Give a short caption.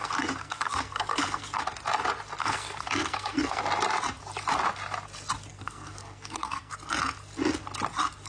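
Chunks of white ice bitten and chewed, a dense irregular crackle of crunches, over a steady low hum.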